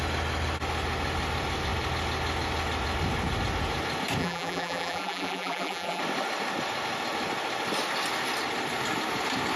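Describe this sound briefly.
Autocar ACX garbage truck's diesel engine running while its Heil 7000 automated side-loader arm lifts and tips a cart into the hopper, with repeated clanks and knocks of the cart and body.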